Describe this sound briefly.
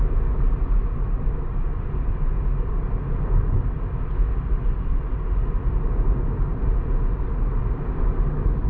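Steady rolling tyre and wind noise inside the cabin of a Tesla Model 3 electric car cruising at about 65–75 km/h. It is a low, even rumble with no engine note.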